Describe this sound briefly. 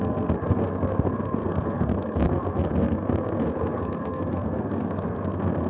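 Wind rushing over a bike-mounted action camera's microphone on a fast downhill run at about 36 mph: a loud, steady roar of air with road noise underneath.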